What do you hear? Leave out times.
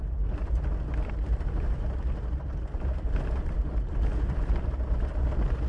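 Vehicle driving on a dirt road, heard from inside the cab: a steady low engine drone with a continual rough clatter of tyres on the gravel surface.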